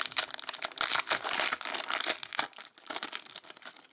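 Trading-card pack wrapper being opened and crinkled in the hands: dense crackling for about three seconds that softens and dies away near the end.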